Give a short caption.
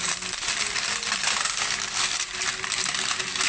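Plastic packaging crinkling and rustling in quick, irregular bursts as a bagged set of kitchen knives and scissors is handled.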